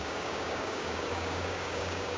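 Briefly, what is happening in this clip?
SIFOR 414 forestry harvester running steadily, its four-cylinder engine and hydraulics working the boom and felling head, with a steady whine that wavers and dips briefly now and then.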